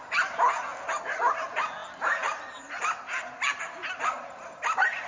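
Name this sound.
dog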